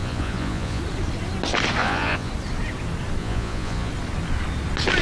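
Two sharp pops of a baseball hitting the catcher's mitt, about three and a half seconds apart, each followed by a short call from the umpire.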